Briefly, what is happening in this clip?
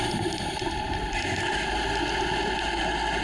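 Scuba regulator breathing underwater.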